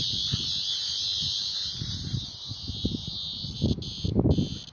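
Cicada giving a loud, harsh, high-pitched buzz that starts suddenly, holds for about four and a half seconds, then breaks into short bursts about twice a second: a disturbed cicada's distress buzz as the puppy goes at it. Rustling and soft thumps in the grass sound underneath.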